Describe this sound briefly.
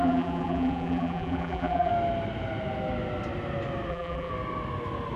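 Traction motor and inverter whine of an E231-800 series electric train heard from above the motor, several tones falling steadily in pitch as the train slows, over the rumble of wheels on rail.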